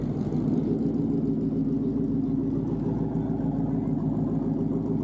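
A car engine running steadily at low revs, close by, with a slight rise in pitch about half a second in.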